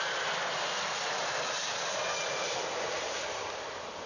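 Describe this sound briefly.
Airbus A330 jet engines at takeoff power as the airliner rotates and lifts off, with a faint high whine easing down in pitch. The noise holds steady.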